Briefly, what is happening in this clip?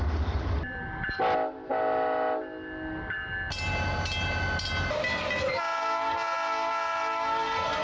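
Montage of diesel locomotive sounds.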